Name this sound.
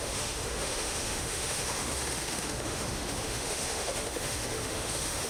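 freight train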